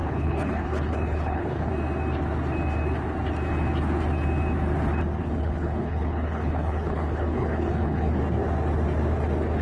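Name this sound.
skid steer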